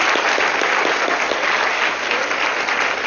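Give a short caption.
Audience applauding.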